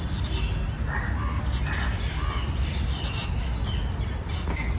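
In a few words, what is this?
crow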